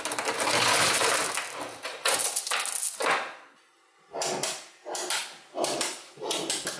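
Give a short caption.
Small magnetic balls clicking and clattering against one another as they are pulled apart and snapped together by hand.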